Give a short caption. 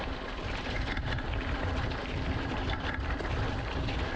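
Mountain bike riding fast over a rough, rocky dirt trail: wind buffets the handlebar-mounted camera's microphone while the tyres crunch and the bike rattles over stones.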